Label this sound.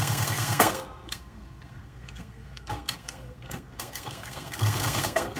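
sewing machine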